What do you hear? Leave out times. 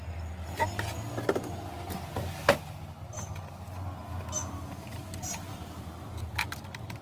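Hands handling a toy remote-control excavator, its box and its plastic handset: rattling, scraping and clicking of cardboard and plastic.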